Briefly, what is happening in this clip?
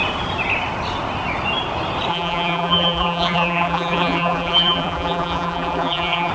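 Many birds chirping and singing at once, a constant overlapping stream of short high notes, over a steady background hiss of outdoor noise.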